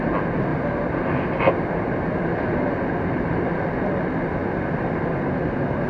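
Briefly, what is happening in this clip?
Metro train running through a tunnel, a steady rumble of wheels on rails and traction motors heard from inside the driver's cab.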